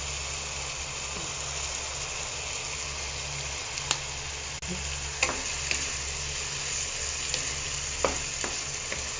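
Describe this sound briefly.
Ground pork with tomato and onion sizzling in a nonstick frying pan while it is stirred, with scattered sharp taps and scrapes of the utensil against the pan.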